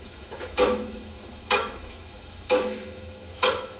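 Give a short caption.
Clock ticking.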